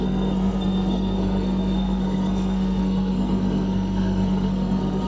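Helicopter in flight, heard from inside the cabin: a steady low drone of engine and rotors with faint high whining tones above it.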